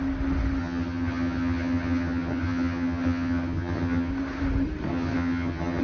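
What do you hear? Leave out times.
Speedboat engine running at a steady speed while towing, a constant drone that dips briefly a few times, over the rush of wind on the microphone and churning wake water.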